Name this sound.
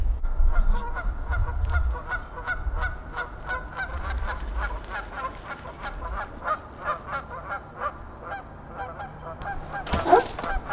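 geese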